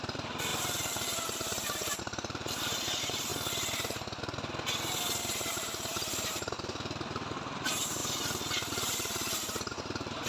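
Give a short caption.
Homemade engine-driven table circular saw ripping mahogany slabs.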